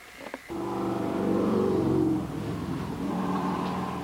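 A click, then a workshop power tool's electric motor switches on and runs with a steady hum, swelling over the first second or so and then easing slightly.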